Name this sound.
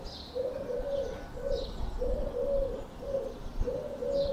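dove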